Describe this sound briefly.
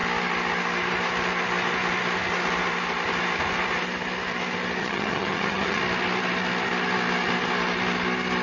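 Handheld power drill running steadily at one speed, working on a stuck screw in a cast iron coffin lid that may be rusted fast.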